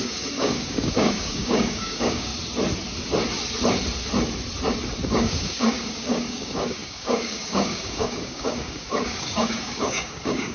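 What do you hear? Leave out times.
BR Standard Class 4MT 4-6-0 steam locomotive working hard up a steep gradient: a steady, rapid rhythm of exhaust chuffs with a hiss of steam, heard from a carriage behind it.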